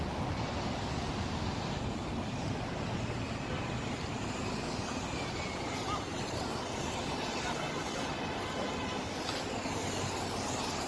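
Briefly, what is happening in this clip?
Busy city road traffic.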